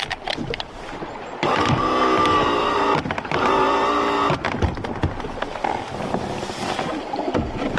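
Drift boat being rowed: oars knocking and clunking in the oarlocks, with a drawn-out squeak in two long strokes about one and a half seconds in.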